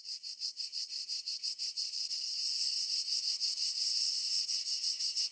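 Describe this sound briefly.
Cicadas singing.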